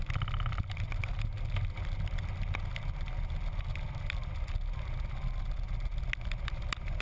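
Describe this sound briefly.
Harley-Davidson V-twin motorcycle engine running steadily while riding in the rain, low-pitched, with scattered sharp clicks of raindrops striking the camera housing.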